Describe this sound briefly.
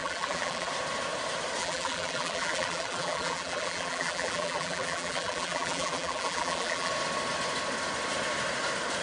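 Diesel freight locomotives rolling slowly past, with a steady engine drone and a constant whine that grow slightly louder as they approach.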